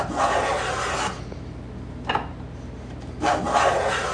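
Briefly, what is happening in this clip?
Wooden moulding plane cutting shavings along a board's chamfered edge while shaping an ovolo.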